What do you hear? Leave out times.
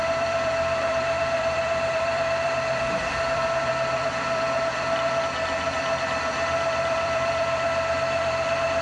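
Old CNC lathe running, its spindle spinning a chuck that holds square stock, with a steady high whine over a low hum.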